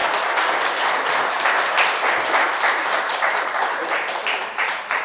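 Audience applauding after a talk, a dense patter of many hands clapping that thins out and dies away near the end.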